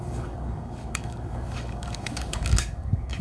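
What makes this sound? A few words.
fire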